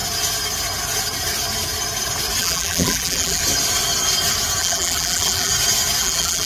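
Kitchen tap running steadily, filling the sink with water, with a single short knock about three seconds in.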